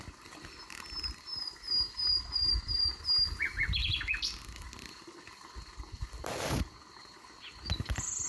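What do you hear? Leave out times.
Nightingale singing at night: a run of about seven repeated high notes.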